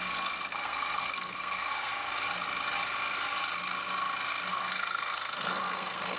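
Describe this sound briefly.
Wood lathe running steadily while a skew chisel shears a spinning wooden pen blank, a continuous scraping hiss of cutting over the lathe's steady hum.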